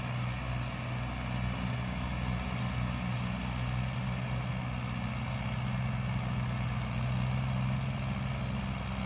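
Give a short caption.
Massey Ferguson 360 tractor's diesel engine running steadily under load, hauling a trolley heavily loaded with sugarcane.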